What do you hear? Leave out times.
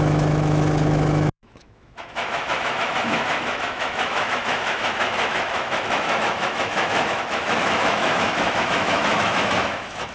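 Small petrol engine of a cart-mounted vacuum nut harvester running steadily, with air rushing through its suction hose.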